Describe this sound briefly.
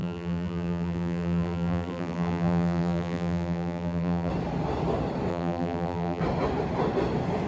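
A TTC Toronto Rocket subway train pulling out of the station alongside the platform.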